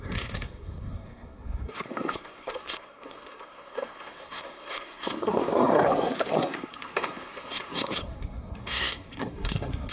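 Hand work on a loader wheel's lug nuts: scattered metallic clicks and scrapes from a ratchet wrench and nuts, with one longer, louder scrape about five and a half seconds in and a quick run of ratchet clicks near the end.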